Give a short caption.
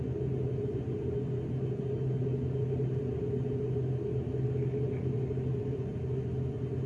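An ATR 42-600's turboprop engines running while the aircraft stands still, heard inside the cabin: a loud, steady drone with two low, even hum tones that do not change.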